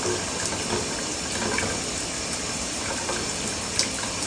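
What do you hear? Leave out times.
Shower running: a steady hiss of water spray splashing, with now and then a sharper splash.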